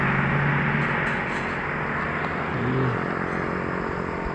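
A car on the road moving away after passing, its engine and tyre noise slowly fading, with a low engine hum in the first second.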